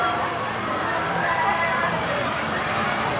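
Several people calling out and chattering, their voices overlapping and rising and falling, over the low running of a pickup truck's engine as it tows a parade float past.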